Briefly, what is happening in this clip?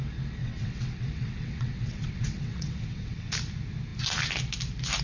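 Dry leaves crunching and rustling in a few sharp bursts.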